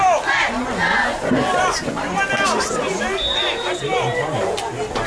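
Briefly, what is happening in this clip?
Spectators at a football game chattering and shouting.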